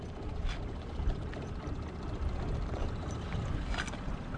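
Steady low rumble of a small inflatable dinghy under way on a river, with wind on the microphone and a few faint light clicks.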